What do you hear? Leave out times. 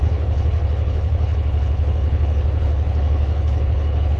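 Heavy truck's diesel engine and road noise inside the cab while cruising at highway speed: a steady deep drone with a faint steady whine above it.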